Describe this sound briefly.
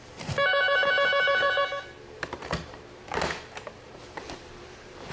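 Electric bells of a Wheelock KS-16301 telephone bell system ringing in the telephone ring cadence.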